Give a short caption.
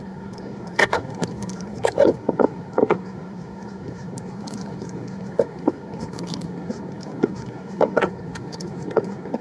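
Hands wrapping paracord around a hatchet handle and handling tools on a wooden table: irregular clicks, taps and knocks with light rustling.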